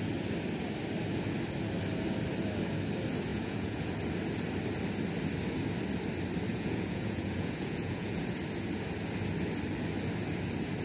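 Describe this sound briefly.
Water rushing steadily out of a concrete outflow into a lake: a constant rushing noise with a steady high hiss over it and no breaks.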